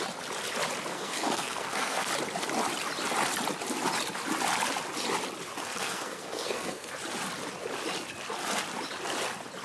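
Legs wading through floodwater, sloshing and splashing in surges about once a second with each stride.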